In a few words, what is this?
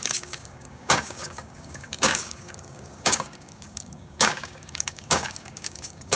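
kukri chopping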